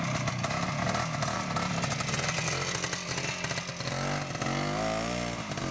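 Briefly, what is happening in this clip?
Trial motorcycle engines running through the whole stretch, the pitch rising and falling as the throttle is blipped on steep climbs, with some clatter.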